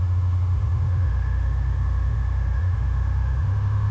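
Piper Saratoga's six-cylinder Lycoming piston engine idling at low power while taxiing, a steady low drone. A faint thin whine sits above it, rising slightly about a second in and then settling back.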